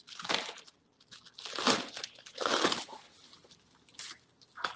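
Plastic bubble wrap crinkling and rustling in several short bursts as it is cut with a knife and pulled off a new exhaust pipe.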